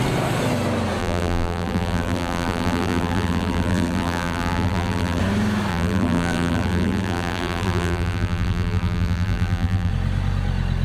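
Ford Troller T4's engine revving up and down under load as the 4x4 climbs a steep, rutted dirt slope. Its pitch rises and falls several times, then holds a steadier drone for the last few seconds before cutting off suddenly.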